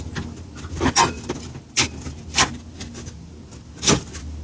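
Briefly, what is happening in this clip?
Irregular sharp knocks and clicks from hands and fittings handling a water heater unit on a counter, about half a dozen in all.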